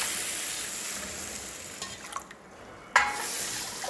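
Water poured in a stream into a stainless steel bowl of barley and idli rice to wash the grains, a rushing splash that gradually tapers off. A short, louder sound comes about three seconds in.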